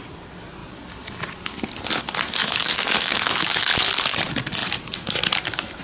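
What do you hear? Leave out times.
Scissors snipping through a thin clear plastic tray in a quick run of sharp clicks.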